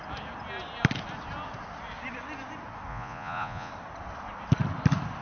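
Football being struck and bouncing on artificial turf: a sharp kick about a second in, then two or three quick thuds of the ball landing and bouncing near the end.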